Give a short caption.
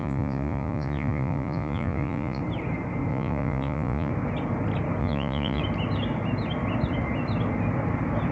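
Low, steady rumble of an approaching Norfolk Southern train's diesel locomotives, growing slowly louder.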